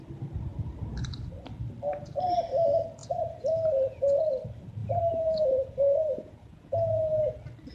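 A bird calling in a run of short, low, hooting notes, two or three a second, starting about one and a half seconds in and breaking off twice. Faint crisp clicks of the tortoise biting into lettuce run underneath.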